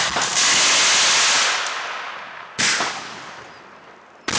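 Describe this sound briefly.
Fireworks display.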